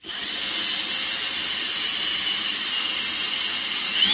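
Makita 18V cordless drill running steadily as its bit drills through an aluminium gusset and angle frame. Near the end its pitch briefly rises and falls.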